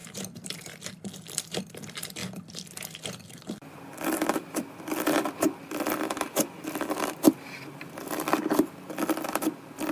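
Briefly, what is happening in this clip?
Hands squeezing, stretching and pressing slime.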